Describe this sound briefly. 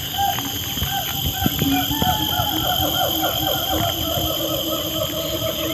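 Rural outdoor animal chorus: many rapid, short falling chirps from birds over a steady high-pitched insect drone.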